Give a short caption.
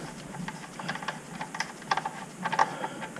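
Small irregular clicks of the oil pan drain plug being unscrewed by a gloved hand under a 5.7 L Hemi Ram 1500.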